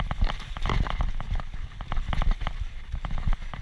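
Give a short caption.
Specialized Turbo Levo electric mountain bike rattling and knocking as it rides fast over bumps and roots on a dirt trail, with a constant low rumble of wind buffeting the microphone.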